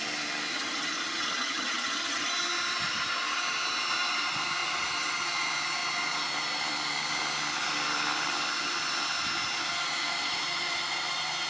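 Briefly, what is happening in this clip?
Radio-controlled model helicopter running: a steady high whine from its motor and rotors, rising and falling in pitch a few times as it lifts off and hovers low.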